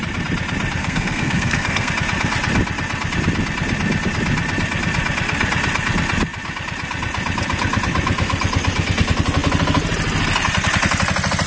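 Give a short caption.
Auto-rickshaw engine idling with a steady, even chugging.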